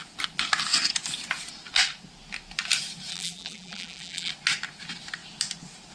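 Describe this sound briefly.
Hands working over a car's plastic window-switch panel: scratching and rubbing, broken by many scattered sharp clicks of plastic parts. A faint steady low hum runs underneath.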